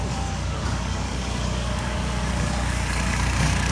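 Steady low outdoor rumble with faint voices of people nearby.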